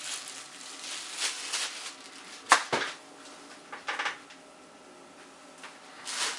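Plastic wrapping rustling as packed parts are handled, with a sharp clack about two and a half seconds in, a second knock just after it, and a few lighter clatters a second later.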